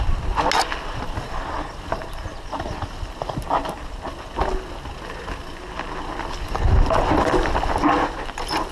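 Downhill mountain bike rattling and clattering over a rough dirt trail, tyres rumbling on the ground. A sharp knock comes about half a second in, and a run of louder clunks and knocks a little past the middle to near the end.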